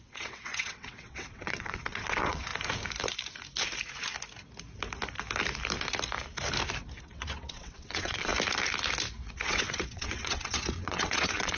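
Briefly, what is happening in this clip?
Glossy gold slime being stretched and squeezed by hand in a bowl.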